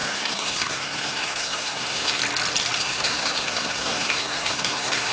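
Kitchen tap running steadily into a stainless steel sink, filling it with water.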